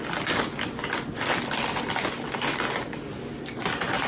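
Plastic snack bag crinkling and rustling in quick crackly clicks as hands reach into it, in two spells, the first about two and a half seconds long.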